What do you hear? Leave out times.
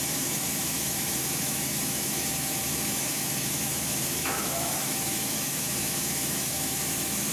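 Steady hiss of a media-blasting hose stripping paint from a 1965 Chevy C-10 cab's sheet metal down to bare metal, over a low steady hum.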